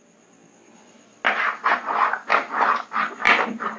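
Handheld whiteboard eraser rubbed back and forth across a whiteboard in quick scrubbing strokes, about three to four a second, starting about one and a half seconds in.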